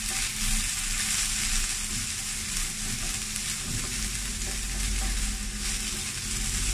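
Sliced bitter gourd sizzling in a nonstick frying pan on the pan's leftover heat after the burner has been turned off, while a silicone spatula stirs and scrapes it around. The sizzle is a steady hiss.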